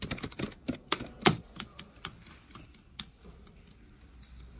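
Calculator buttons being tapped: quick, irregular light clicks, dense over the first two seconds, then only a few scattered ones.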